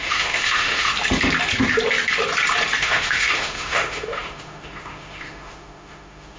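Thick blended tomato and peanut-butter sauce pouring from a blender jug into a pan of meatballs, splashing steadily, then trailing off about three and a half seconds in.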